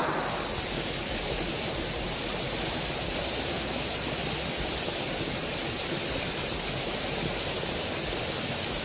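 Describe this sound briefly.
Small stream running steadily, a continuous rush of water.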